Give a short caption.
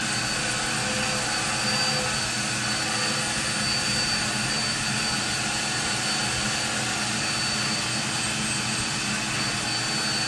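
Upright vacuum cleaner running steadily, its motor giving a constant high whine over an even rush of air.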